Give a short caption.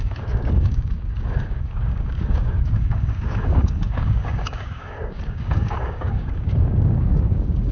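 Wind buffeting a helmet camera's microphone as a mountain bike descends a dirt trail at speed, with tyres on dirt and frequent sharp clicks and rattles from the bike over bumps.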